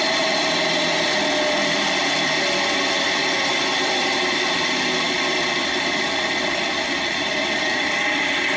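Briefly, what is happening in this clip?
Electric RC helicopter (Align T-Rex 600 mechanics in an MH-6 scale body) running on the ground, its motor and gears whining and its main and tail rotors spinning.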